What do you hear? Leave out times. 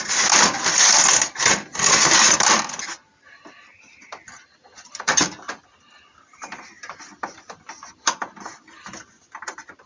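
Hands handling a photocopier's panels and cables: rubbing, scraping and clicking of plastic and metal.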